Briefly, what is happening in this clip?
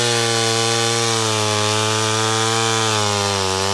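Vintage Homelite XL-12 two-stroke chainsaw cutting through oak logs at full throttle, its engine pitch sagging as the chain loads up in the wood.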